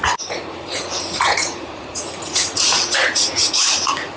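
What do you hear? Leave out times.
Golden retriever puppies play-wrestling in a plush dog bed: a run of short, irregular scuffles, snuffles and mouthing noises as they roll and play-bite.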